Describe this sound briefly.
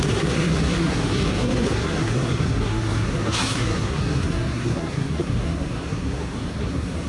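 Street traffic.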